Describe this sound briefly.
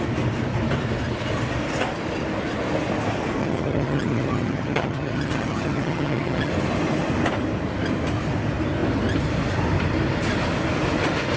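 Double-stack intermodal well cars of a Union Pacific freight train rolling past close by: a steady rumble of steel wheels on rail with repeated clicking as the wheels cross the rail joints.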